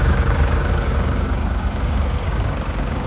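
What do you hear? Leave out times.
Nissan Elgrand's 3.0-litre ZD30DD four-cylinder diesel engine idling steadily.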